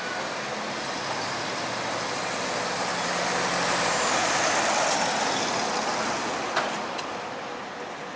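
Articulated Mercedes-Benz Citaro city bus driving past: its engine and tyre noise grows louder to a peak about three and a half to four and a half seconds in, then fades as it moves away. A single sharp click about six and a half seconds in.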